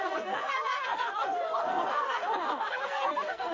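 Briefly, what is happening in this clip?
Several women laughing together in a loud, overlapping cackle.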